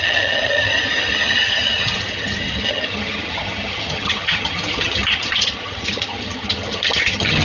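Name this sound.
running water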